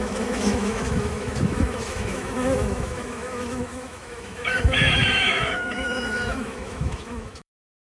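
Bees buzzing in a dense, steady swarm hum. A brief, brighter, higher sound joins about four and a half seconds in, and the buzz stops abruptly about a second before the end.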